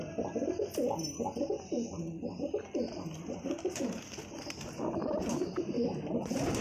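Domestic pigeons cooing in a loft: many low, rising-and-falling coos overlapping. About six and a half seconds in, a louder burst of rapid rustling lasts to the end.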